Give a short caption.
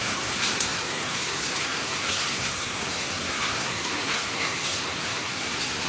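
Heavy rain falling steadily onto standing water on a flat concrete surface, a dense patter of drops splashing.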